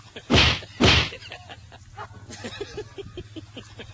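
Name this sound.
cat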